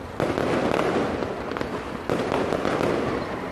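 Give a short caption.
Aerial fireworks display.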